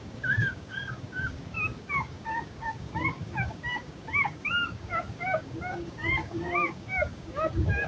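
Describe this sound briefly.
Border Collie puppies crying in a rapid run of short, high squeaks that rise and fall, several voices overlapping, faint.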